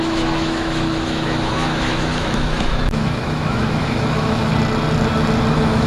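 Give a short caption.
Radio-controlled model airplane engine droning steadily, its pitch sagging slightly.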